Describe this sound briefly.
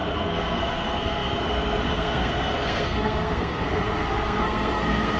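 Long Island Rail Road electric train pulling in along an underground station platform.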